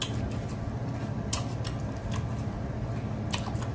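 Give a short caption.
A man chewing a mouthful of fried chicken sandwich, quiet with a few sharp wet mouth smacks, about four in all, over a low steady hum.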